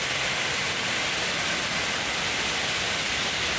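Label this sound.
waterfall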